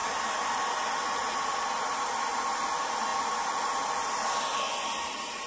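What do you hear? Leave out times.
Portable electric high-pressure compressor running steadily, filling a PCP air rifle's air reservoir through a fill probe in its fill port.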